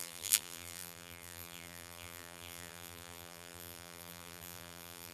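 Casting a fishing rod: a brief swish at the start and one sharp click about half a second in. This is followed by a run of about five short falling chirps, then only faint outdoor background while the line is reeled in.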